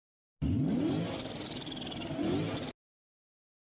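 A car engine revving, rising in pitch as it comes in and again near the end, starting and cutting off suddenly.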